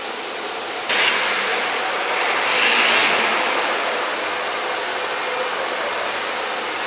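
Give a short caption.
Machinery running.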